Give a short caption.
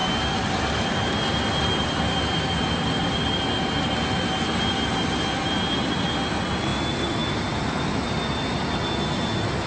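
Cordless drill driving a Crawler scaffold-moving device through its gear reduction while pulling a heavy motor coach under load.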